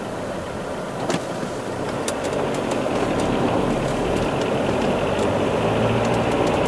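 Alfa Romeo 159 1.9 JTDM four-cylinder turbodiesel and road noise heard from inside the cabin while driving, a steady hum that grows a little louder from about two and a half seconds in. A single short click about a second in.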